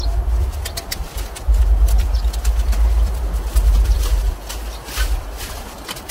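Scattered crackles and rustles of cut shrub branches and leaves being handled and pushed down into a plastic garden waste bag, over a low rumble that comes and goes.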